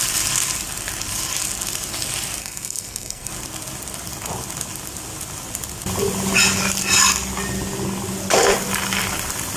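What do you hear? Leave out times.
Maida dosa frying on a hot dosa tawa, a faint steady sizzle.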